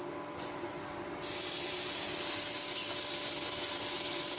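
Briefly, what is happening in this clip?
Low steady hum.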